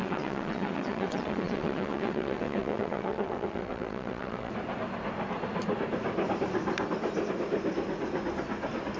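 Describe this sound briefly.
Narrow-gauge steam train running uphill, heard from a carriage window: the wheels on the rails and the steam locomotive working, as a steady dense noise.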